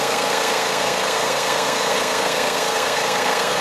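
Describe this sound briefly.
Farm tractor's diesel engine running steadily as the tractor drives across a field pulling a fertilizer applicator, loud and even throughout.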